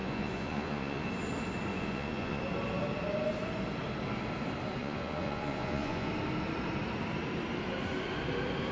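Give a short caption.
Electric train on the Airport Railroad (AREX) line beginning to pull out of an underground station behind platform screen doors: a steady rumble.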